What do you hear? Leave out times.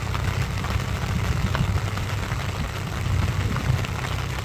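Swaraj tractor's diesel engine running steadily under load as it drives a rotary tiller through a flooded paddy field, over the hiss of heavy rain.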